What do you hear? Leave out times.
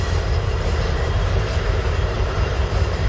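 CSX freight train passing close by.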